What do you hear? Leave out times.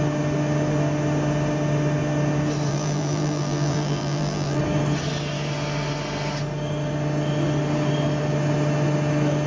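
Injection moulding machine running a PVC elbow mould test: a steady mechanical hum with a low, even tone.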